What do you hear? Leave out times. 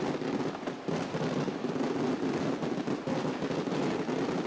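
Fireworks display going off in a dense, unbroken barrage: countless bangs and crackles merge into a continuous rumble with hardly a pause, picked up on a camcorder's microphone.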